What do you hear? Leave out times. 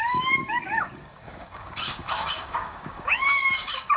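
Parrot calls.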